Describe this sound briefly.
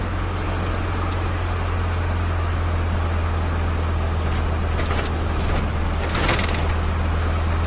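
Turbocharged Nissan Micra's engine droning steadily, heard from inside the cabin while driving.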